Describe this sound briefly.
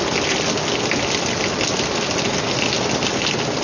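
Steady rain: an even hiss with many single drops ticking close by, unchanging throughout.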